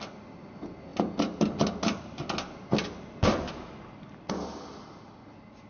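Heavy-duty rectangular multi-pin industrial connectors being pushed into their sockets on a metal cabinet panel and their metal locking levers clamped shut: a quick run of clicks and knocks, the loudest a little past the middle, then one more knock about a second later.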